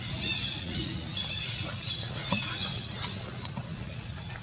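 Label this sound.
monkey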